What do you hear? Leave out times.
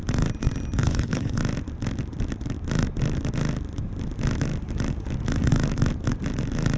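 Low rumble of city street traffic, mixed with irregular wind buffeting and rustling on an action camera's microphone.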